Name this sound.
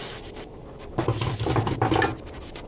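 hand tools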